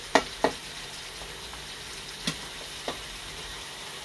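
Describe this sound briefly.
Pork sizzling as it is sautéed in a pan, with sharp knocks of a cooking utensil against the pan.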